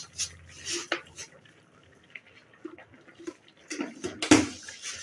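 Sugar pouring from a plastic jar into a pan of simmering grated carrots and milk, in several short bursts during the first second and a half, followed by a louder burst of noise about four seconds in.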